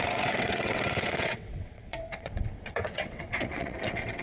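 Air impact wrench hammering as it runs bolts in on a combine axle mount, cutting off about one and a half seconds in. Scattered metallic clicks and clinks follow.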